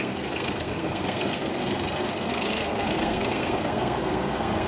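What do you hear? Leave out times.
Sonalika 745 tractor engine running and driving a multi-crop thresher, whose drum and blower come up to speed.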